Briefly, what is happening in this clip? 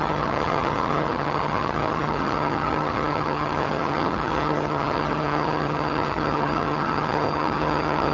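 Inside a JR East 209 series 2100 subseries electric train running between stations: a steady rumble of wheels on rail, with a faint hum that sinks slightly in pitch.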